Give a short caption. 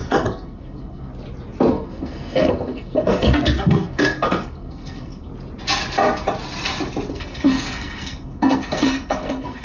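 Several Munchkin cats meowing again and again, short separate calls, a few of them drawn out with a wavering pitch, mixed with some sharp clicks. The cats are waiting to be fed.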